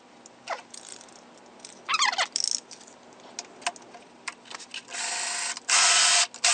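Cordless drill boring a 3/16-inch pilot hole through a clamped drill-guide block into plywood, in fast-forwarded footage. The drill runs in three short stretches in the second half, the middle one the loudest.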